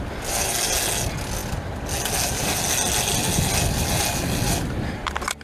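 Motorboat under way with water rushing along the hull, a steady noisy rush that swells and fades. A few sharp knocks come near the end, after which a low engine hum stands out.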